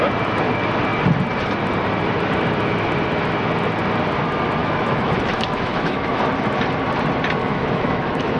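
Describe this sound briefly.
Steady engine and road noise of a moving bus, heard from inside near the front.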